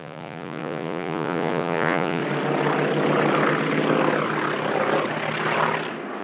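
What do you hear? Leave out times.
Two North American T-28 Trojans' radial engines and propellers droning overhead in a formation pass.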